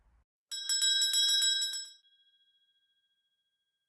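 Shop door bell rung with a quick run of strikes for about a second and a half as the door opens, then its tone rings on and fades.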